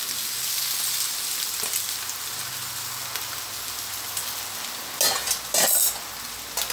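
Egg, pork and freshly added cabbage and greens sizzling in lard in a stainless-steel wok over a gas burner. About four and a half seconds in there is a sharp clack, then a louder clatter half a second later.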